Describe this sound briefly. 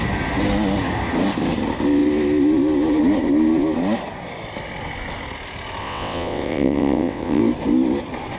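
Enduro dirt bike engine revving up and down hard as the throttle is opened and closed, with short dips between bursts.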